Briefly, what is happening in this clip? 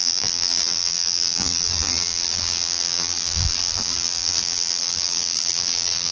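Cicadas singing in a steady, high-pitched chorus with a fast pulsing texture, with a few soft footsteps on a gravel path.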